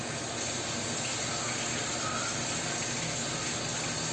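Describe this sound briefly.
Steady, even hiss-like background noise with no distinct events.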